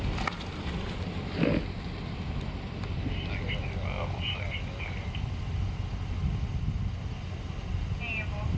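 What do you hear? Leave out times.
Outdoor road noise: a steady low rumble of wind on the microphone, with a pickup truck driving up and stopping.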